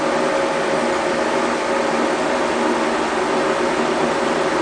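Steady mechanical hum with an even hiss and a faint constant tone, as from a fan or small motor running.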